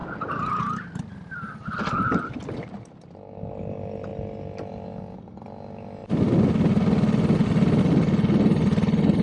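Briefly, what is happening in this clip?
Racing go-kart engine running.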